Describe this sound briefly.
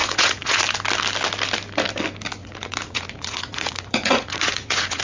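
Crinkling of a silver foil blind-box bag as it is handled, snipped with scissors and pulled open: an irregular run of crackles and rustles.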